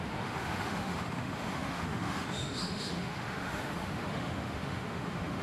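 Steady outdoor background with a few short, high bird chirps about two and a half to three seconds in.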